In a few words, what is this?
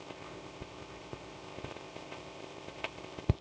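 crow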